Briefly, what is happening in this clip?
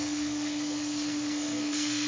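Vacuum cleaner running steadily with a constant whine, sucking lint out of a dryer vent duct and the dryer's exhaust outlet through its hose.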